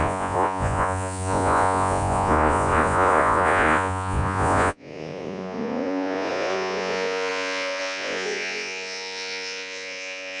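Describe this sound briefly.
Kawasaki ZX-25R's inline-four engine accelerating hard through the gears, its pitch climbing high in each gear and dropping at each shift. A loud, rushing stretch follows.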